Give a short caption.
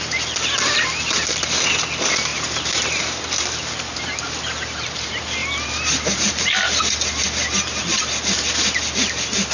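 Domestic chickens clucking in a pen, with scattered clicks and rubbing from handling close by.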